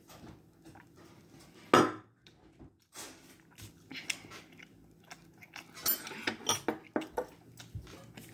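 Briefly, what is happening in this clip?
A child chewing food close to the microphone, with irregular sharp clinks and taps of stainless-steel chopsticks and tableware; a few of the clinks stand out loudly.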